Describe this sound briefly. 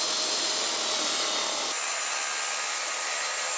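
Drill press spinning a sanding drum against the edge of a wooden spatula blank.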